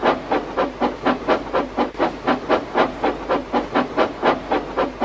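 Steam locomotive chuffing steadily as it pulls away, about four puffs a second, cutting off suddenly near the end.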